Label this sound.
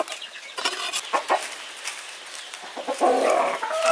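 chicken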